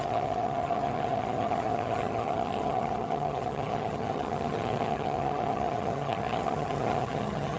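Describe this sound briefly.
Boat at sea: a steady motor hum over rushing water.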